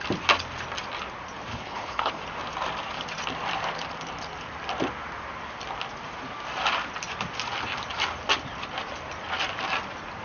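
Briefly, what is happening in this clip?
Two dogs play-wrestling on a wooden deck: collar chain and tags jangling and paws scuffling on the boards, with a few sharper knocks as they bump and tumble.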